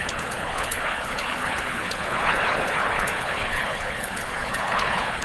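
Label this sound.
rain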